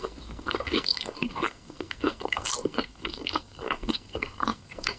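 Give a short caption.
Close-miked ASMR eating sounds: crisp bites and crunchy chewing of McDonald's desserts.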